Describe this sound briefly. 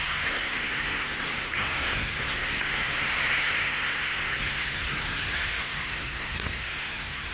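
Steady hiss of skis sliding over snow, swelling and easing slightly.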